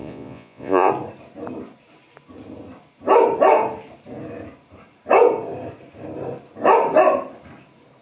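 Old dog barking in protest at being showered: six loud barks, some in quick pairs, with quieter sounds in between.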